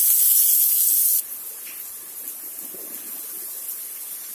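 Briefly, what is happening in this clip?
Shallots and garlic cloves sizzling in hot oil in a pan.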